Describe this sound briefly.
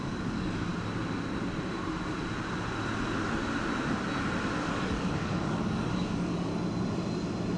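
Boeing 767-200 jet engines running as the airliner taxis on the runway, a steady engine noise.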